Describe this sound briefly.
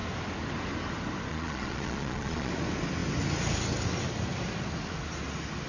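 Traffic of motor scooters and cars passing close by on a city street, engine hum and tyre noise swelling and fading as each vehicle goes past.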